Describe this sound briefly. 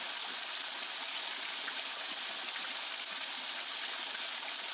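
Small waterfall pouring off a rock overhang in thin streams and drops, splashing steadily into a shallow puddle and onto wet ground close by: an even, bright hiss of splashing water that does not change.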